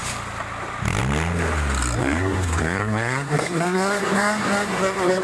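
Suzuki Samurai 4x4's engine revving hard under load as it climbs a steep dirt bank, with spinning tyres throwing up dirt and leaves. The revs climb about half a second in, hold high, and start to drop near the end.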